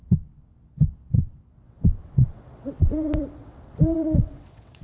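Slow heartbeat, a low lub-dub about once a second, with an owl hooting twice midway. A faint high steady tone runs under the hoots, and a hiss comes in near the end.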